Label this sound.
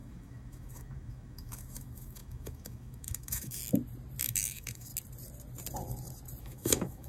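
craft knife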